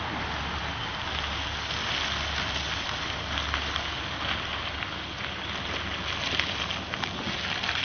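Minivan tyres rolling slowly over a wet gravel track, a steady hiss with many small crackles and pops from the stones, denser in the second half as it comes close.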